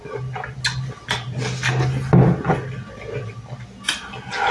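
Objects handled at a table: a few light clicks and one louder knock about halfway through, over a low steady hum in the first half.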